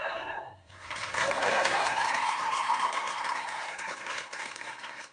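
Female barbershop quartet singing a cappella, holding a final close-harmony chord that cuts off cleanly about half a second in. Then audience applause with a cheer, dying away near the end.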